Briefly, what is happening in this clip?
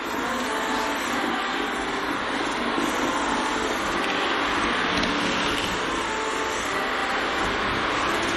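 City street traffic noise with a man's voice talking over it, from a walking street vlog.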